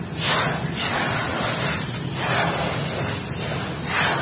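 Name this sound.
gravel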